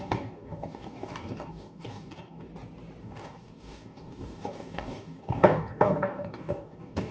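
A small paperboard box being unfolded and handled, with light rustles and clicks, then a round metal tin taken out and handled, giving several sharp knocks and clinks about five seconds in, and its lid being twisted.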